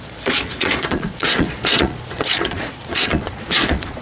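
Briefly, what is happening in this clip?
Socket ratchet clicking in repeated back-swings while the lower brake caliper slide pin bolt is loosened and backed out.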